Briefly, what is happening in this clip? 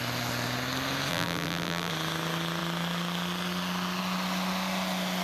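Stock diesel semi truck pulling a weight-transfer sled at full throttle.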